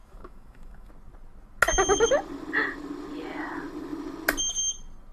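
FrSky Taranis Q X7 radio transmitter playing an alarm-like sound track through its built-in speaker as its arm-switch alert: a steady buzz with a falling sweep, opened and closed by a short high beep. It sounds once about one and a half seconds in, after a beep right at the start.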